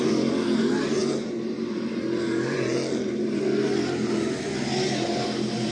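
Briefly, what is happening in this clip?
Several dirt late model race cars' V8 engines running at racing speed around a dirt oval, a continuous loud engine drone that swells and eases as the cars come round.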